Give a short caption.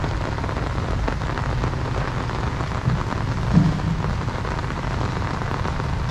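Steady rain falling on an umbrella held overhead.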